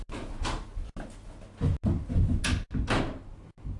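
A person getting up and moving about, with a string of knocks, rustles and door-like thuds; the loudest thud comes about three seconds in.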